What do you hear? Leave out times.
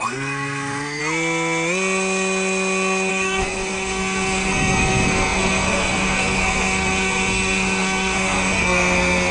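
Electric RC plane's motor and propeller whining, heard from a camera on board.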